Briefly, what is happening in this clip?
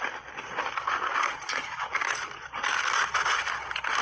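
Close-miked crunching and chewing of big mouthfuls of shaved ice coated in milk powder.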